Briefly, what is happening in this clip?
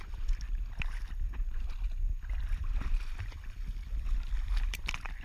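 Saarloos wolfdog wading through shallow boggy water, splashing and sloshing unevenly, heard from a camera strapped to her back, so a steady low rumble from the jostling mount runs underneath.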